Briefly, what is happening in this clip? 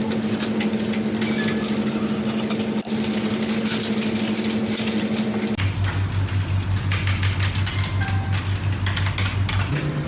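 Kitchen knife cutting and tapping through thin rolled dough on paper.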